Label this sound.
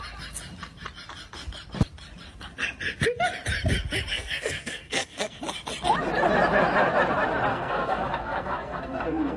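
laughter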